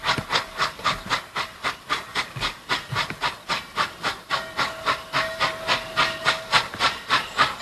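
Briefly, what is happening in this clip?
Norfolk & Western 611, a J-class 4-8-4 steam locomotive, working toward the listener: its exhaust chuffs come in a fast, even beat and grow steadily louder as it approaches.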